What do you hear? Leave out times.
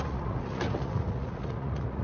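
Chevrolet Malibu 2.0 turbo under way: loud, steady road and engine noise with a few faint clicks.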